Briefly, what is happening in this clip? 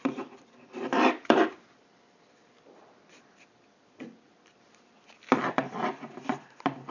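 Hands rubbing and flexing a piece of glued leather, in irregular bursts of rustling and scraping with short quiet gaps between them.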